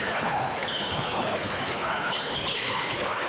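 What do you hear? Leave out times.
A basketball being dribbled on a hardwood gym floor, with sneakers giving many short high squeaks, over continuous crowd chatter and calls from the stands.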